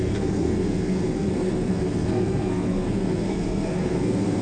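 Cabin noise of a Boeing 767-400ER taxiing, heard from a window seat over the wing: the idling jet engines and airflow make a steady low hum with one constant tone.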